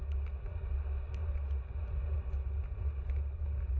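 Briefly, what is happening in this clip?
Steady wind rumble on a bike-mounted camera's microphone while cycling on the road, with a haze of tyre and road noise and scattered faint ticks.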